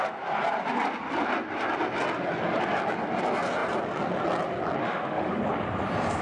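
F/A-18 fighter jet's twin jet engines during a tight turn: loud, steady jet noise with a rough, crackling edge.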